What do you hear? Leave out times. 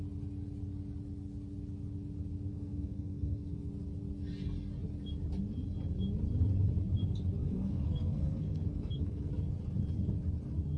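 Inside an electric low-floor midibus: a steady hum and rumble while it waits.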